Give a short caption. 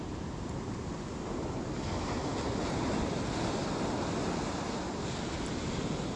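Ocean surf washing onto a beach, a steady rush of breaking waves with wind buffeting the microphone.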